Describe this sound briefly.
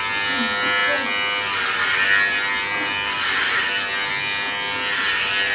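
Electric hair clippers buzzing steadily as they are run over a short buzzcut.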